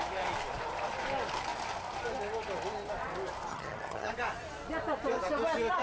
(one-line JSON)
{"title": "Par. Klimatos, Chania, Greece - local marketplace", "date": "2017-09-27 10:57:00", "description": "binaural recording - local marketplace, opens every day on a different street. vendors are pretty vocal about their merchandise. (sony d50 + luhd binaurlas)", "latitude": "35.51", "longitude": "24.01", "altitude": "10", "timezone": "Europe/Athens"}